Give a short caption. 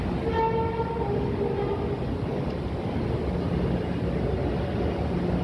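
Metro train noise in an underground station: a steady rumble that grows slowly louder, with brief pitched whines coming and going several times.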